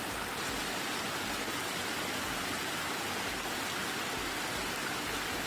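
Shallow rocky stream rushing steadily over stones and down a small cascade.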